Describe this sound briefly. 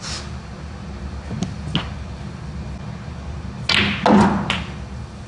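Snooker balls clicking as shots are played.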